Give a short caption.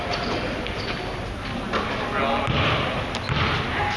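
A basketball dribbled on a gym's hardwood floor, bouncing repeatedly in short sharp knocks, with voices calling out throughout.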